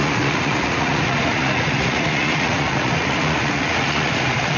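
Street traffic: vehicle engines running steadily, with a low engine hum under a constant wash of road noise.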